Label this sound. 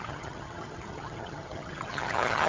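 waves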